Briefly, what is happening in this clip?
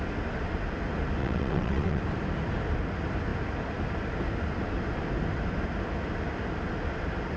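Freight train of covered hopper cars rolling steadily past: a continuous rumble of steel wheels on rail, heard from inside a car.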